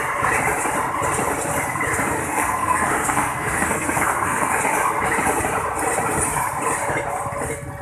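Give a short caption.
Passenger train coaches running past over a level crossing, a steady rumble and clatter of wheels on rails.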